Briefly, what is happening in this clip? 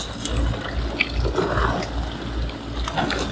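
Charcoal briquettes poured from a bag, clattering into the steel firebox of an Oklahoma Joe offset smoker, with rain falling and dripping.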